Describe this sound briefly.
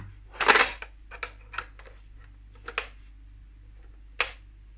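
Hard plastic parts of a Playmobil camper van clicking, tapping and rattling as the toy is handled and pieces are fitted. The clicks come in short, irregular clusters with quiet gaps between them.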